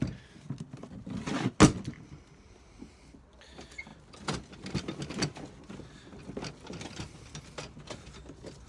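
Feed-laden wheeled trolley cart knocking and rattling as it is pulled along on foot, with clothing brushing close by; one loud knock about one and a half seconds in.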